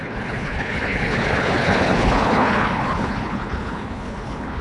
Sound effects > Vehicles
Car 2025-10-27 klo 20.13.02
Car, Field-recording, Finland